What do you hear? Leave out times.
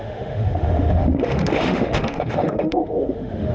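Underwater scuba ambience.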